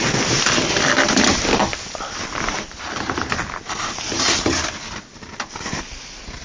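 Footsteps crunching in snow, in uneven bursts that are loudest about one and a half seconds in, with some rustle of handling.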